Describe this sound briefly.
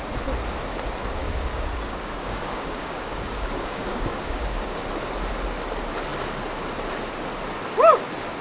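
Rushing river rapids: a steady wash of fast water over rocks, with a lower rumble that rises and falls.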